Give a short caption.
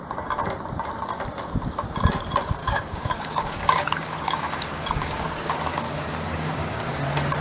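A Shiba Inu eating and licking from a stainless steel dog bowl: quick irregular clicks and clinks of food and tongue against the metal.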